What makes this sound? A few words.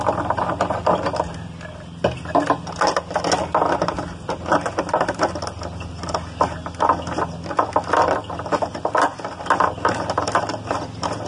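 fuel pouring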